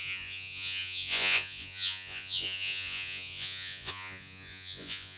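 Outdoor ambience of small birds chirping, with a quick falling trill about two and a half seconds in. A brief burst of rustling noise comes about one and a half seconds in, and a thin, high steady note near the end.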